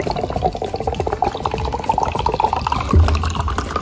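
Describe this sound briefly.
Fizzy canned lemon sour pouring from an aluminium can into a glass, gurgling, its pitch rising steadily as the glass fills.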